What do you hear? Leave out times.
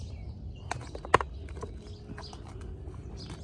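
Wooden Jenga blocks clacking as the tower is handled.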